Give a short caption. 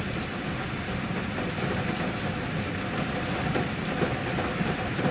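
Steady rain, a dense even hiss with a low rumble underneath that holds without a break.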